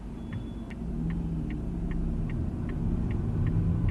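A car's turn-signal indicator ticking steadily, about two and a half ticks a second, over the low rumble of the car's engine and road noise. The engine grows louder about a second in as the car moves off.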